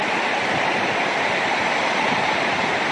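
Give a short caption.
Ocean surf breaking and washing on the beach: a steady, even hiss with no breaks.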